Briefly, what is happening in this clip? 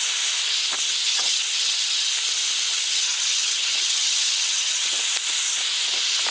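Handheld hair dryer blowing a steady hiss of hot air onto grip tape, heating it so it softens and sinks onto the footpad.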